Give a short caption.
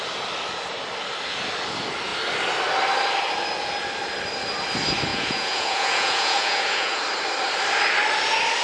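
Boeing 737-800's CFM56-7B turbofan engines running at taxi power.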